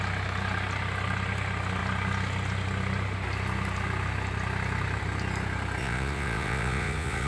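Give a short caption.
An engine running steadily at idle, a low even hum.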